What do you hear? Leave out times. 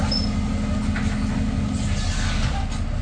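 Cabin noise inside an ADL Enviro 400 Trident double-decker bus: the diesel engine and drivetrain hum steadily, shifting in pitch as the bus moves slowly in traffic.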